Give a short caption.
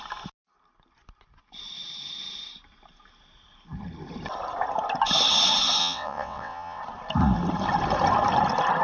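Scuba diver breathing through a regulator underwater.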